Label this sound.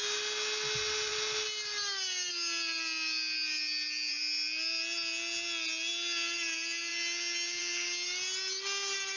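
rotary tool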